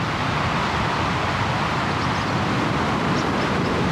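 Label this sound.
wind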